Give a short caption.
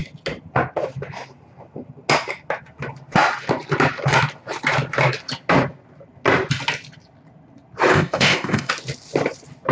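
Clear plastic wrapping from trading card packs being crumpled and handled.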